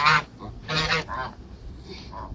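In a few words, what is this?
goose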